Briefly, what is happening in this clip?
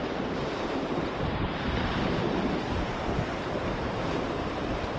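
Whitewater rapids rushing and splashing steadily around a kayak, heard close from the boat, with wind buffeting the microphone.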